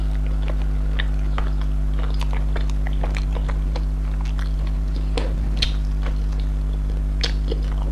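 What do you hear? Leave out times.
A person biting and chewing soft ice cream bread buns close to the microphone: many small wet mouth clicks.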